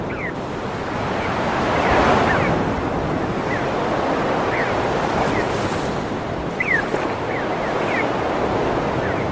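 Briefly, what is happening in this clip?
Small waves washing and hissing up a sandy beach.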